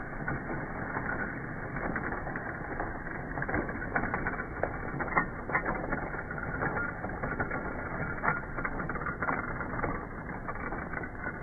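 OO gauge model train running past on its track, the wheels giving many irregular light clicks and rattles over a faint steady mechanical noise.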